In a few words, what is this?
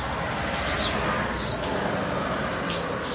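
pencil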